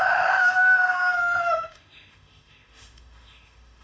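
A rooster crowing: one long held call that sinks a little in pitch and stops about two seconds in.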